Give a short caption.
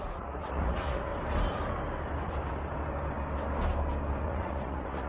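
Freightliner Columbia truck's 12.7-litre diesel engine running under way on a test drive after repair, a steady low rumble with scattered clicks and knocks.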